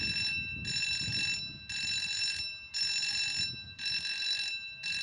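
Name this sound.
level crossing bell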